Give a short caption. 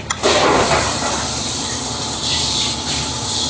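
A spatula stirring melted chocolate in a stainless steel mixing bowl during tempering.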